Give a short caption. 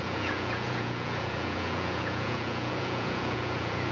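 A flock of 35-day-old broiler chickens clucking and chirping over a steady, loud low machine hum.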